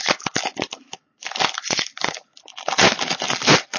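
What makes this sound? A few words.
foil wrapper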